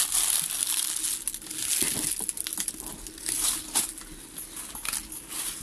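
Dry leaves and twigs crackling and rustling as someone pushes through dense, dry brush, with many sharp snaps among the rustle.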